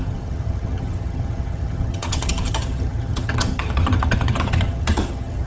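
Computer keyboard typing in short bursts of key clicks, with a pause of about two seconds near the start, over a low steady hum.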